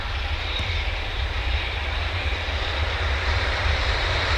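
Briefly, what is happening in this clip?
Container freight wagons (JR Freight Koki flat cars) rolling past close by, wheels clattering over the rail joints.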